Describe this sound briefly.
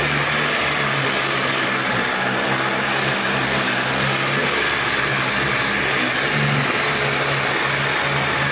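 XUI electric orbital sander running steadily at full speed, its pad working worn sandpaper against a board, with a hum under a bright hiss. The sander is running again after its armature was realigned and its bushing replaced.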